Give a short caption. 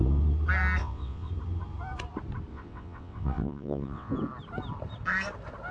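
White domestic geese honking over and over, in short loud calls.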